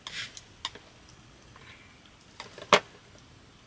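Scattered light clicks and taps of utensils against a plate and a small cast-iron pot as ingredients are moved into it, with a brief rustle early on and one sharp click about three seconds in.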